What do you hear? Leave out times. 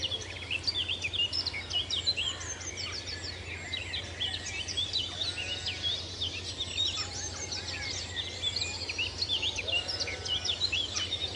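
Many birds chirping and singing at once in a steady rural chorus, with occasional lower calls among the chirps and a steady low hum underneath.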